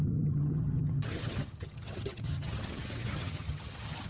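Wind buffeting the microphone of a hand-carried camera as the operator walks, then an abrupt switch about a second in to a steady hiss with handling and rustling noise.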